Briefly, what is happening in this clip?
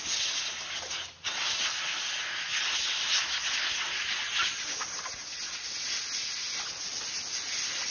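Compressed air hissing from an air nozzle in long, loud blasts.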